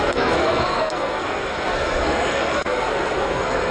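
A pitched baseball popping into the catcher's mitt once, sharply, about a third of a second in, over a steady ballpark crowd murmur.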